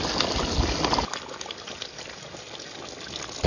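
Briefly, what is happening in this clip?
Lamb and carrot broth boiling hard in a large metal cauldron, stirred and scooped with a long-handled ladle.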